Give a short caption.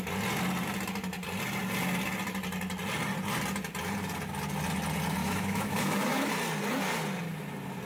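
Chevelle SS's V8 revving hard through a burnout with the rear tyres spinning. The revs climb and fall again and again.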